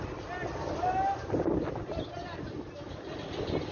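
Indistinct voices of people at the poolside, with wind buffeting the microphone and a low steady rumble underneath; one short, loud sound stands out about one and a half seconds in.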